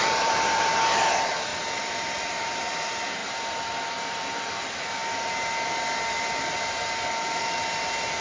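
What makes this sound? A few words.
hair dryer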